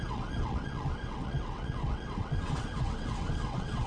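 Police car siren in a fast yelp, its pitch rising and falling several times a second without a break.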